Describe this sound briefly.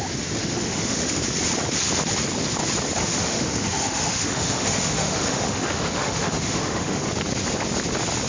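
Baltic Sea surf breaking and washing over a shore of large boulders, with strong wind buffeting the microphone in a steady low rumble.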